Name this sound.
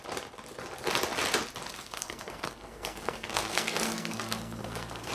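packaging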